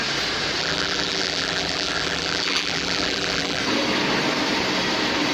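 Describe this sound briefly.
Hand-guided radial-arm stone polishing machine running, its abrasive disc grinding wet granite with a steady grinding noise.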